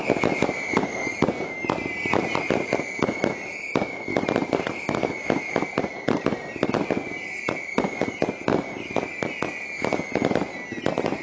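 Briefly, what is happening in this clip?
Fireworks finale.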